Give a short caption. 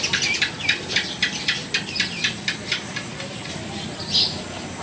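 Young puppies whining and squeaking in short high calls scattered throughout.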